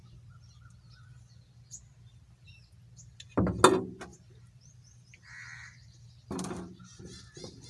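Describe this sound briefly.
A metal ladle scooping thick palm jaggery syrup and scraping against the large pan.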